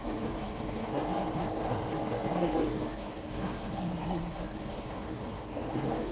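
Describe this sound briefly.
Quadcopter's motors and propellers whirring steadily as it hovers low and lifts off.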